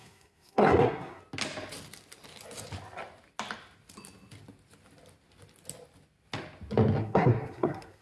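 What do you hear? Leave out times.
Wire cutters snipping lead wires off an electric motor's copper windings: a series of sharp clicks and snips amid rustling and handling of the copper coil.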